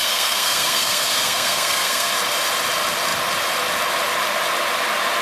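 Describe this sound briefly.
Electric chainsaw mill running through a cut: a steady motor and chain whine with sawing noise.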